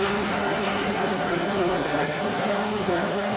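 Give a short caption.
Forklift running while its mast hydraulics are worked from the control levers.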